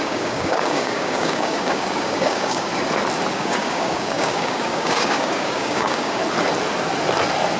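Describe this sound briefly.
Footsteps on a forest trail, a few scattered steps and snaps standing out over a steady background hiss.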